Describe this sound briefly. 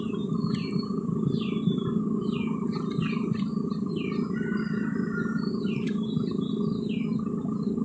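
Many small birds chirping in rapid, overlapping short calls, over a steady low hum.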